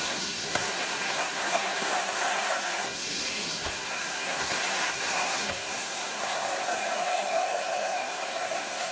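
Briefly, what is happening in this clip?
Wet/dry shop vacuum, filter removed, running with its hose in a shower drain pipe, sucking out standing water and a hair-and-soap clog.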